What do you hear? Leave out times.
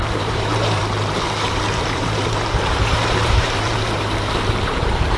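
Water splashing and rushing along a small boat's hull, over the steady low hum of the boat's motor.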